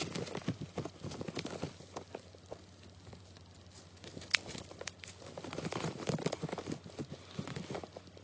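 Black slime being poked and squeezed by fingers, making quick irregular sticky clicks and pops, with one sharp pop about four and a half seconds in.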